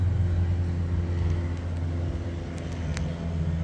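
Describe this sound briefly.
A steady low mechanical hum, like a motor running at a constant speed.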